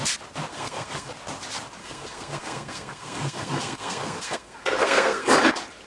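Long-handled brush scrubbing and rubbing across a ceiling, with a louder burst of scrubbing about five seconds in.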